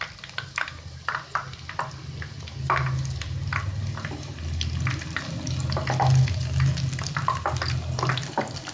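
Spinach and gram-flour pakora batter frying in hot oil in a karahi: a steady sizzle with many sharp crackles and pops throughout. A low steady hum runs underneath.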